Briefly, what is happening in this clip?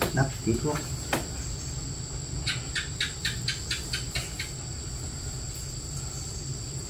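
Insects trilling steadily on two high tones.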